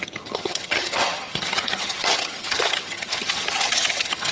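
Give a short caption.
A soft white packaging bag being opened and crumpled in the hands: irregular crinkling with scattered sharp crackles.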